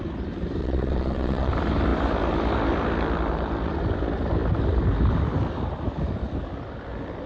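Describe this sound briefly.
A car on the move: engine hum and road noise.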